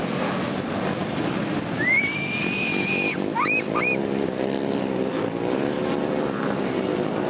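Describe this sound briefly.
A field of racing three-wheeler engines running and revving together.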